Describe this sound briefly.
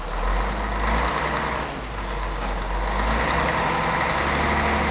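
Tka7 rail truck's diesel engine pulling away with two coaches and passing close by.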